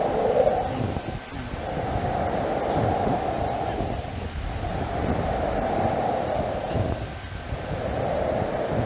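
A rushing noise that swells and fades in slow waves about every two and a half seconds, with faint scattered clicks.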